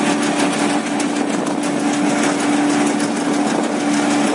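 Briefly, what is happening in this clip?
Haybuster H-1130 electric tub grinder running, its 300 HP motor driving the hammer mill as it grinds hay: a loud, steady machine drone.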